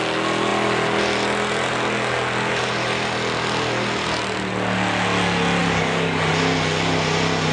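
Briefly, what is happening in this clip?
Stock gas engine of a late-1970s Ford F-series pickup running hard under full load while dragging a weight-transfer pulling sled.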